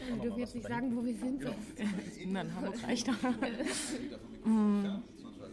Konspiratives Frühstück 30 Oktober 2009
Vorbereitung der Feldforschung
Hamburg, Germany